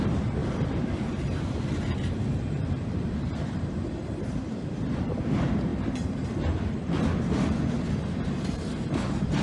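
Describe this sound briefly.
Freight train cars, mostly empty flat cars, rolling past over a grade crossing with a steady low rumble.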